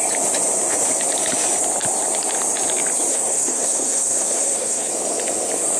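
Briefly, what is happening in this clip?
Steady high-pitched insect chorus, with a few light taps and scrapes of a hand grater against a block of Parmigiano-Reggiano and a steel cup.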